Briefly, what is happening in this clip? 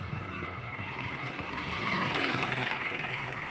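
Roadside traffic, with vehicles passing one after another.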